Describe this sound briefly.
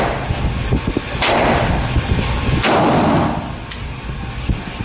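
Ruger GP100 Match Champion revolver firing 10mm rounds.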